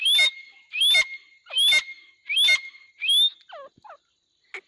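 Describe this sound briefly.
Grey francolins calling.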